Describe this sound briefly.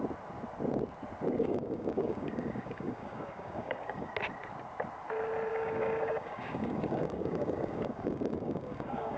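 Indistinct voices of players and spectators at a rugby match, talking and calling out over open ground.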